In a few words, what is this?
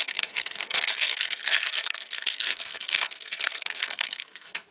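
card pack wrapper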